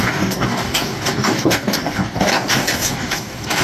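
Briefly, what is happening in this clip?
Brunswick GSX pinsetter running through a cycle: irregular mechanical clattering and knocking as the deck and its pin holders move to set pins, with a couple of sharper knocks.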